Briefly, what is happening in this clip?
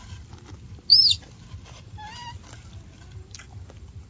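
Baby macaques calling with short, high squeaks and coos scattered throughout.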